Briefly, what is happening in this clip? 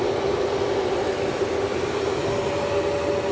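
JCB 3DX Super backhoe loader's four-cylinder diesel engine running under load as the backhoe arm works a large log.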